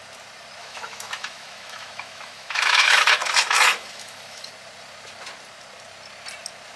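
Metal clinking and clattering, with a few light clicks about half a second in and a loud rattling burst about two and a half seconds in that lasts about a second. A steady low engine hum runs underneath.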